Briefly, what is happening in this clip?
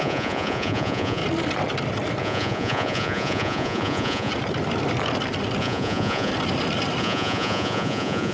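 Busy street ambience: a murmur of voices without clear words, over the rumble and clatter of traffic.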